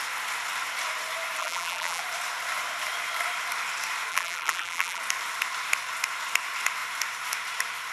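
Audience applauding steadily. From about halfway through, one pair of hands claps close to the microphone, sharp claps about three a second, over the crowd.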